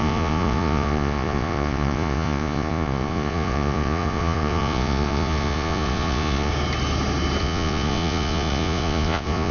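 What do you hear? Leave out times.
Hyundai Smart 210 crawler excavator's diesel engine running steadily at close range, a constant low drone.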